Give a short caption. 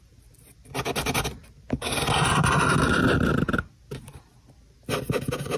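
Black Sharpie permanent marker scribbling on paper: quick, scratchy strokes in short bursts with brief pauses, as an area is filled in with ink.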